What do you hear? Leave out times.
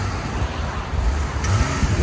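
Porsche 911 Carrera flat-six running near idle through its factory muffler and resonator and new quad tips.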